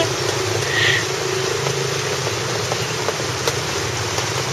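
Steady rain hiss, with a low steady hum underneath.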